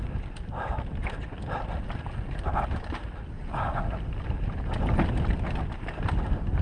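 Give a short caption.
Mountain bike rolling fast down a dirt singletrack: wind buffeting the camera microphone and tyre rumble over the ground, with frequent brief rattles from the bike.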